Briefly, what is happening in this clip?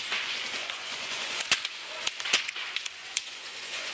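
Paintball markers firing: an irregular scatter of sharp pops, some in quick strings, over a steady hiss.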